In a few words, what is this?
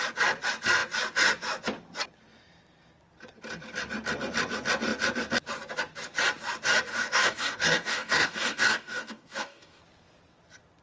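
hand saw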